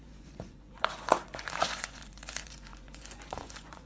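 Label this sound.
cardboard box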